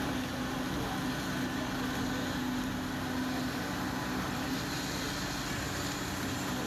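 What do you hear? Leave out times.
Construction machinery engine running steadily with a constant low hum, with workers' voices in the background.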